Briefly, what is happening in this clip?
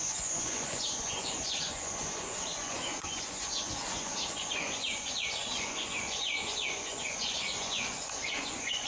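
Outdoor insect and bird ambience.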